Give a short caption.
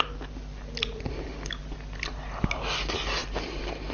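A person chewing mouthfuls of dry chatpate, crumbled crunchy noodles mixed with onion, with many sharp, irregular crunches.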